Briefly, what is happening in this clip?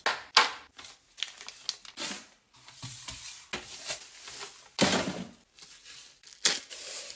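Plastic packaging crinkling and rustling as wrapped household goods are handled, broken by frequent sharp taps and knocks as items are set down on shelves.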